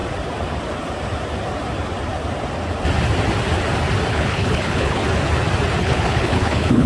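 Steady rushing of a mountain stream, getting louder about two and a half seconds in.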